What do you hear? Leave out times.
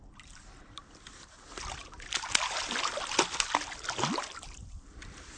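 Hooked sea trout thrashing and splashing at the surface in shallow water by a river bank.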